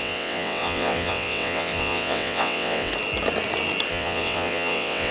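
Electric mixer beating butter in a bowl until creamy, its motor giving a steady whine with scattered clicks from the beaters.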